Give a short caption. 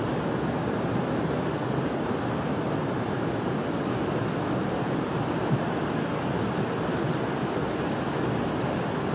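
Steady rushing of creek water flowing into and through a culvert.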